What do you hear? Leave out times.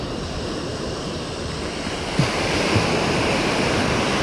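Ocean surf washing in shallow water, swelling louder and easing off as the waves come and go, with wind buffeting the microphone. A few brief knocks stand out.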